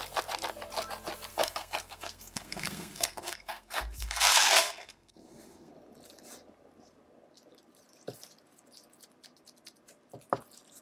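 Hand pepper mill grinding black pepper: rapid crunchy clicking for about five seconds, loudest just before it stops. Afterwards only faint soft handling sounds and a couple of light taps as the dough is rolled.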